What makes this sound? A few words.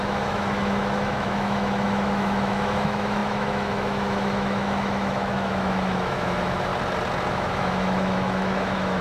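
bulldozer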